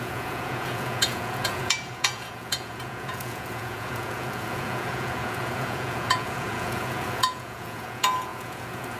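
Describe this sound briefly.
Beaten egg frying in hot oil in a pan, with a steady sizzle over a low hum.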